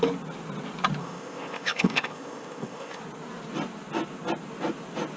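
Honeybees buzzing around an open Kenyan top-bar hive, with a string of short, light wooden knocks and clicks as the top bars are lifted and moved, the knocks coming quicker in the second half.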